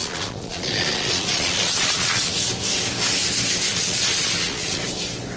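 Handheld torch hissing as it is played over wet poured acrylic paint. The hiss flutters and rises and falls unevenly, then dies down near the end.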